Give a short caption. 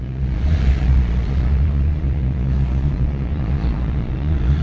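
Steady low engine and road rumble heard from inside a moving car's cabin.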